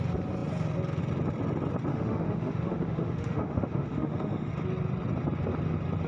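Motorcycle engine running steadily at cruising speed, heard from the rider's seat, with road and wind noise.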